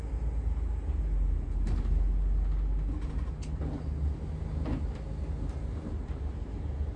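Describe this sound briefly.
Setra S 416 UL Business coach's diesel engine and drivetrain heard from inside the cabin near the front as it drives off at low speed. A deep rumble swells and eases with the throttle, and scattered sharp clicks come through over it.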